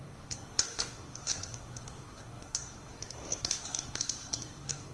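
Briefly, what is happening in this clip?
King crab being eaten by hand close to the microphone: irregular small clicks and crackles of shell being picked apart, with mouth sounds, over a steady low hum.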